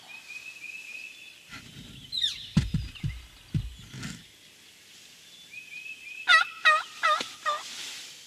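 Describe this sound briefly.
A wild turkey yelping.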